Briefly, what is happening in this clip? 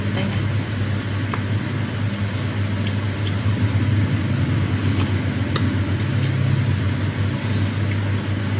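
Eating sounds: a wooden spoon and wooden chopsticks clicking against a glass bowl, and the slurping of spicy broth and enoki mushroom strands, with scattered sharp clicks. A steady low hum runs underneath.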